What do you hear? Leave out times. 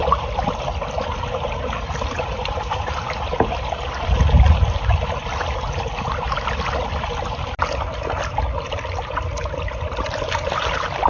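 Shallow water trickling and running steadily along a narrow muddy ditch.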